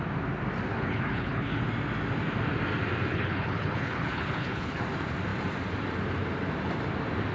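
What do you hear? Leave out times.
Steady outdoor city background noise: a continuous rumble of distant vehicle traffic with a faint low hum underneath.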